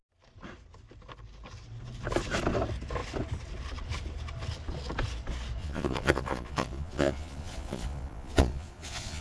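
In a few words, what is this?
electric ratchet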